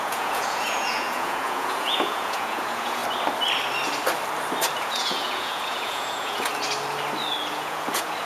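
Outdoor bush ambience: short bird chirps and call notes scattered through, over a steady hiss, with a few light clicks.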